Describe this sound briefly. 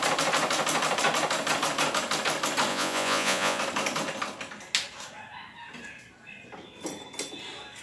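Black domestic sewing machine running steadily, stitching fabric with a fast, even clatter.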